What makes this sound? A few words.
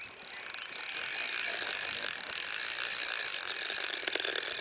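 fishing reel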